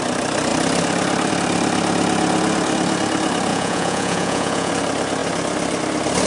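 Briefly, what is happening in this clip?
The twin Fordson Super Major four-cylinder diesel engines of a Doe Triple-D tractor running steadily, newly revived after 30 years laid up in a barn.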